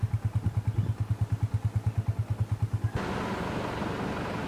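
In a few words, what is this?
engine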